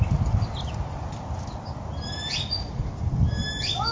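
Small birds chirping in short high calls, a cluster about two and a half seconds in and a few more near the end, over a low rumble. Just before the end a wavering cry, rising and falling in pitch, begins.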